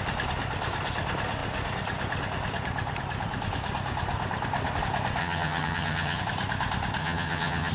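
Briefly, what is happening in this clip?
Chinese diesel engine of a locally built mini truck running steadily under a heavy load of corn sacks, a continuous fast-firing engine note throughout.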